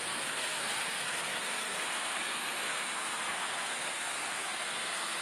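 Small woodland creek rushing and splashing over rocks in a steady cascade.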